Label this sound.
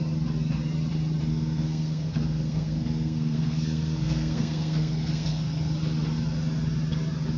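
motor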